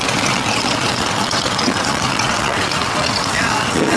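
A biplane's engine running steadily as the plane rolls away on its takeoff run, heard through a steady rush of wind on the microphone.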